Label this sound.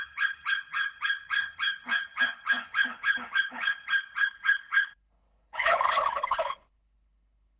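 turkey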